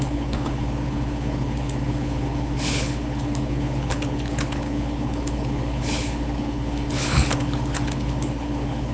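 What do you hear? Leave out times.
Scattered clicks of a computer keyboard and mouse.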